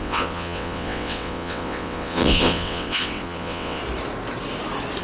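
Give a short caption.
Metal spoon clinking several times against a small ceramic bowl.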